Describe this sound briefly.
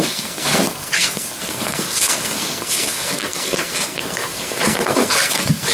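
A wet dog rolling and rubbing itself on carpet after a bath, making irregular rustling and scuffing sounds.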